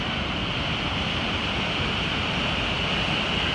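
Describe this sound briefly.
Kjosfossen waterfall rushing.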